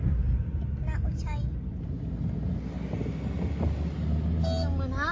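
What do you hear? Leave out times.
Steady low road and engine rumble inside a moving car's cabin.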